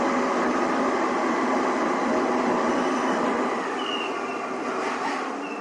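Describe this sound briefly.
Steady traffic and road noise echoing in a road tunnel, heard from inside a car following a lorry.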